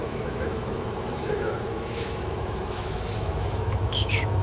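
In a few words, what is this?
cricket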